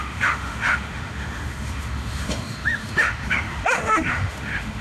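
Dogs yipping in a string of short, high-pitched calls as they meet and play. The loudest pair comes about three and a half seconds in.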